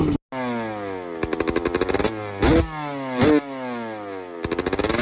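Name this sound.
motorcycle exhaust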